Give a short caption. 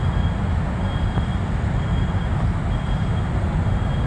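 Steady low outdoor rumble.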